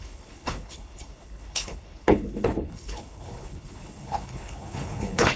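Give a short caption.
Hand brace turning a deburring bit in a drilled hole of a small metal crank web held in a drill-press vise: a low scraping rub broken by several sharp clicks.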